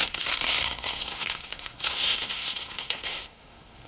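Plastic bag and paper packaging crinkling as model-kit parts are handled, in irregular bursts that stop about three and a half seconds in.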